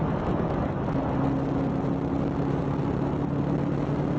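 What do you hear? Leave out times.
Car engine and wind and tyre noise heard from inside the cabin at over 250 km/h, a steady loud rush with an engine drone that climbs slowly in pitch as the car accelerates.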